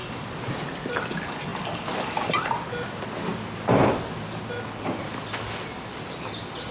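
Red wine being poured from a bottle into a wine glass: faint trickling and small clinks, then one short knock about three and a half seconds in.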